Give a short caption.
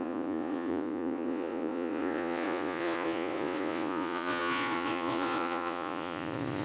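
Several GT race car engines running hard on a circuit, their notes falling and rising as the cars lift, brake and accelerate through the corners.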